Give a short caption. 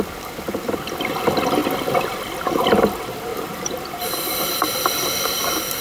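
Scuba diver breathing through a regulator underwater.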